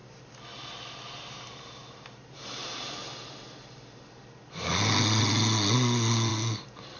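A man's exaggerated mock snoring, his mouth open: two soft breathy breaths, then a loud, drawn-out snore of about two seconds near the end.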